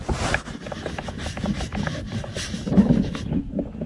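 Camera handling noise: irregular rubbing and scraping with small knocks against the camera as it is moved, with a sharper knock near the end.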